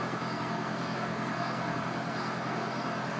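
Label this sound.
machine hum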